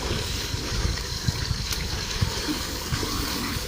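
Red onion, tomato and chilli masala sizzling and bubbling in an aluminium pot as ground boiled dal is stirred into it, a steady hiss with faint crackling.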